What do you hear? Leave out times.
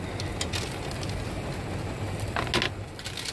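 A pizza slice and baking paper being handled and flipped in a frying pan on a gas hob: light clicks and rustles over a steady low background.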